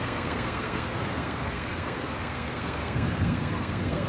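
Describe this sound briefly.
Heavy rain coming down steadily, a dense, even hiss.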